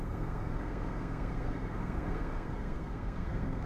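Kawasaki Vulcan cruiser motorcycle's engine running steadily at road speed, with wind and road noise, heard from the rider's seat.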